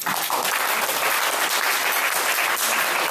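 Audience applauding, breaking out just after the start and continuing steadily as a dense patter of claps.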